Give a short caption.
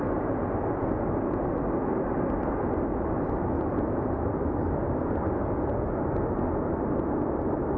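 Airbus A380's Rolls-Royce Trent 900 engines in reverse thrust during the landing rollout.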